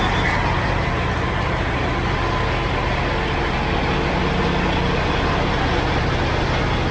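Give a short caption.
Semi truck's diesel engine running steadily.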